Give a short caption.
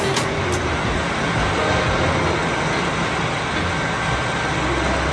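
Trains at an indoor station platform: a steady low running rumble.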